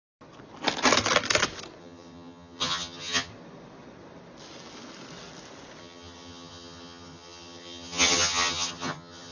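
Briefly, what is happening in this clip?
Hands squeezing, stretching and poking slime, making dense crackling and popping clicks in bursts.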